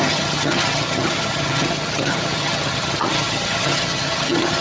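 Chicken masala sizzling in a wok, with a steady frying hiss, while a metal spatula stirring it knocks against the wok about five times at uneven intervals.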